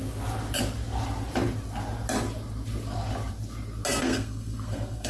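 Steel spatula stirring a thick potato-and-vegetable mixture in a stainless steel kadai. The spatula scrapes and knocks against the sides of the pan in sharp clinks about every second.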